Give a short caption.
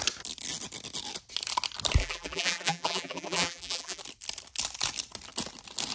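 Wrapping being torn and peeled off a plastic toy capsule ball, a dense, irregular run of crinkling and tearing crackles.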